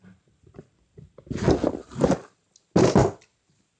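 Muffled bumping and rubbing from a phone being handled, in two bursts: one about one and a half seconds in and a shorter one about three seconds in.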